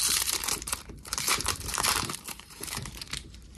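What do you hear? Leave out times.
Foil trading-card pack, a Panini Prizm basketball pack, being torn open and its wrapper crinkled.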